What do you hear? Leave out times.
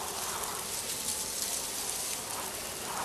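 Autumn leaves rustling: a steady, even hiss with scattered small ticks.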